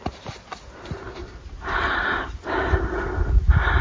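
A person breathing hard: about four loud breaths, each under a second, starting about two seconds in, with a low rumble on the microphone.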